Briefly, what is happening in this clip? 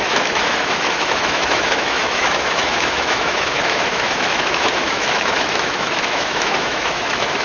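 Steady rain falling, a dense, even patter of countless drops with no let-up.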